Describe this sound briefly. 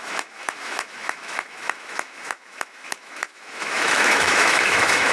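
Audience applause.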